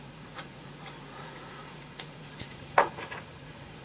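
Small scattered clicks and ticks of fingers handling tiny metal parts on a 3D-printed plastic model locomotive chassis, with one sharper click about three seconds in. A low steady hum sits underneath.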